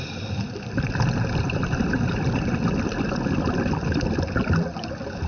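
Muffled underwater rumble of a scuba diver's exhaled bubbles, heard through the camera's dive housing. It swells about half a second in and eases again near the end.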